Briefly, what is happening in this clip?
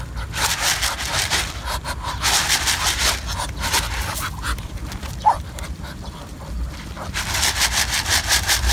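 Flock of Muscovy ducks pecking grain off dirt ground.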